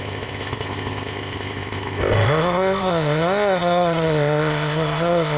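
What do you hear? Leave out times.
Husqvarna 460 Rancher two-stroke chainsaw in an Alaskan chainsaw mill ripping a cedar log lengthwise into boards.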